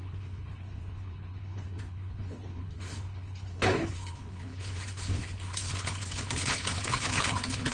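A plastic packet of grated Parmesan cheese crinkling and rustling as it is handled and opened, in the last few seconds, over a steady low hum. A single sharp click sounds about halfway through.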